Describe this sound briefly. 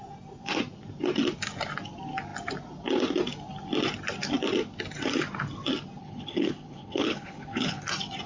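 Hard ice being bitten and chewed.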